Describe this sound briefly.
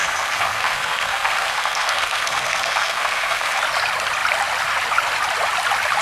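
Shallow stream running over stones, a steady rush of water.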